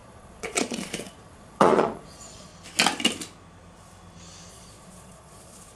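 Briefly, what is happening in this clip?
Scattered short clicks, clacks and knocks of kitchen handling on a wooden cutting board.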